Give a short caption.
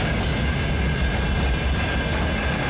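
Freight train of open gondola wagons rolling steadily past: a heavy low rumble with wheels clattering over rail joints, and a steady high-pitched squeal running through it.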